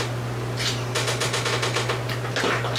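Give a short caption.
Close-miked chewing of crispy fried seafood: scattered crunches and mouth clicks.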